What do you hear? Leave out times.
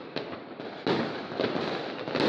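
New Year's Eve fireworks going off: many sharp bangs and pops in quick, irregular succession.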